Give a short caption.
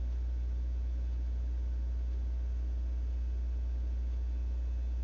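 Steady low electrical hum with a faint hiss over it, unchanging throughout, with no ringing or keypad tones.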